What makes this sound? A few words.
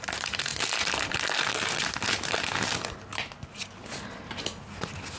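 foil wrapper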